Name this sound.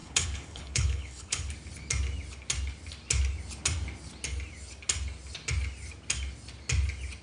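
knife sharpener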